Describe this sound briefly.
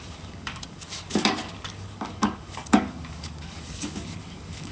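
Scattered light clicks and taps of small parts being handled: wires and terminal screws being worked into a plastic 110 V replacement plug, its body and metal prongs knocking now and then on the bench.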